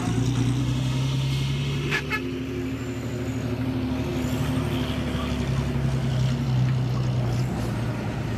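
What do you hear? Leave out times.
Wheel loader's diesel engine revving up and down again and again as it lifts and tips buckets of soil, with a dump truck's diesel engine running alongside.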